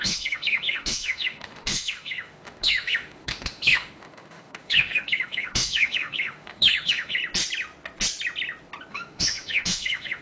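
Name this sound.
budgerigar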